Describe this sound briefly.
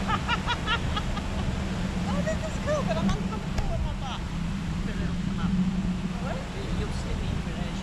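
Steady low rumble of wind buffeting the microphone while parasailing, with short stretches of indistinct voices scattered through it.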